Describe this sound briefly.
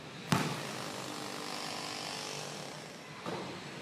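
Basketball bouncing on a concrete court: about five separate sharp bounces at uneven intervals.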